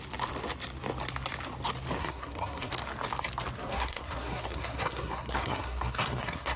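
A horse's hooves and a person's footsteps crunching on gravel at a walk, an uneven run of crunches.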